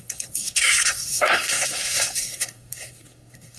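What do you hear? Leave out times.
Pages of a hardcover picture book being turned by hand.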